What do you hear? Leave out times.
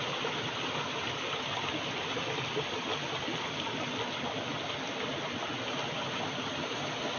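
Waterfall rushing steadily.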